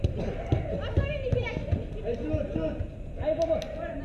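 Five-a-side football in play: scattered sharp knocks of the ball being kicked and running footsteps, with players' shouts and calls over a steady background hum.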